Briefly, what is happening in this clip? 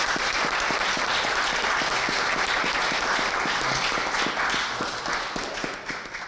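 Audience and panel applauding: many hands clapping together, gradually fading away.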